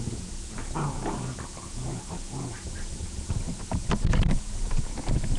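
A dog and a cat play-fighting: scuffling and short animal vocal sounds. Then come loud bumps from the camera being handled, a cluster about four seconds in and another about a second later.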